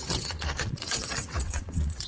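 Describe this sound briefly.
A bunch of keys jangling at a metal door.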